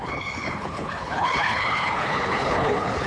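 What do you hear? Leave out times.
Roller coaster riders screaming and whooping over the rumble of the train on the track and wind buffeting the microphone.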